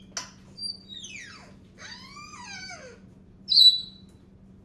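African grey parrot whistling and calling: a few short chirps, a steeply falling whistle, a wavering call that falls in pitch, then one sharp, loud high whistle about three and a half seconds in.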